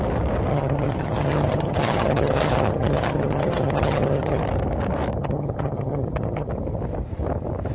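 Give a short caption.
Wind rushing and buffeting over the microphone of a moving vehicle, with a steady low motor hum beneath. The wind is heaviest.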